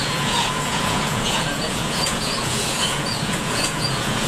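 Steady low drone of a bus's engine and tyres running at speed on a rain-wet road, heard from inside the driver's cab.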